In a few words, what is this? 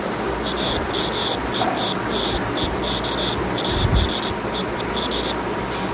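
cricket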